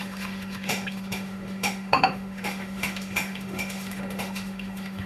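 Dried anchovies being rinsed by hand in a plastic bowl in a stainless-steel sink: water is swished and poured off, with irregular clicks and knocks of the bowl against the sink.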